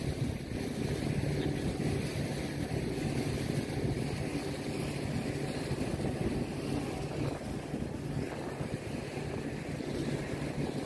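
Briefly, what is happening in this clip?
Boat engine running steadily with a low hum, under a rushing noise of wind and water.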